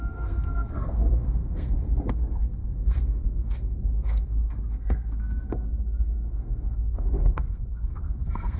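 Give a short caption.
Domestic goose calling in short repeated honks, with scattered sharp knocks and a steady low rumble underneath.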